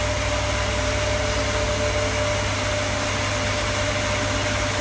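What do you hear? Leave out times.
Primus RS16 commercial washing machine running.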